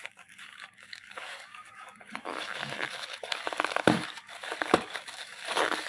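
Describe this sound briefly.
Black plastic courier mailer bag crinkling and tearing as it is torn open by hand.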